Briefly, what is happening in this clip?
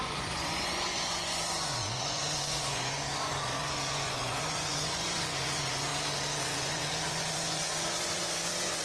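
International 1466 Turbo pulling tractor's turbocharged diesel engine running flat out under full load as it drags a weight-transfer sled, the engine note held high and steady.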